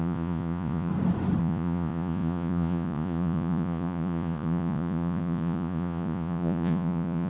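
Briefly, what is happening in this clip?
Car engine and tyre noise heard from inside the cabin while driving, a steady low engine hum whose pitch shifts up and down a few times with the throttle.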